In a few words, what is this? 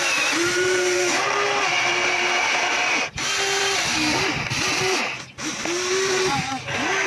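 toy excavator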